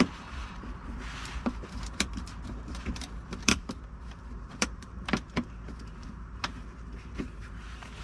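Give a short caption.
Scattered clicks, knocks and scrapes of a screwdriver and fingers working the screws and clips of a Toyota Highlander's plastic underbody trim panel, over a low steady rumble.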